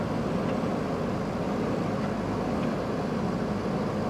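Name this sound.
backhoe loader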